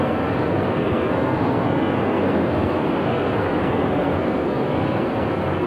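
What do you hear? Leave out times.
Steady rushing noise of a torrent of mud, water and debris: an even, unbroken wash of sound with no rhythm or tone.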